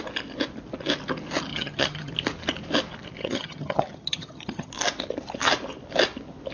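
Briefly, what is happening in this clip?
Close-miked crunching and chewing of crisp raw cucumber, a rapid run of sharp crunches throughout.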